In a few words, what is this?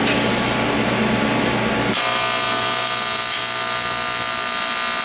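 TIG welder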